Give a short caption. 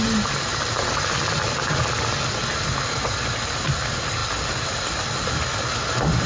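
Hot water simmering in a frying pan of sliced courgettes and onions, a steady hiss, with a few light taps and scrapes of a plastic slotted spatula stirring it.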